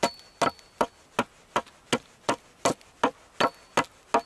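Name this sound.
hand saw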